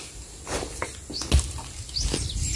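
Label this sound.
digging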